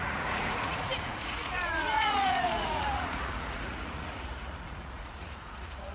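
A person's voice calling out in one long cry that falls in pitch, over a steady low rumble of wind noise.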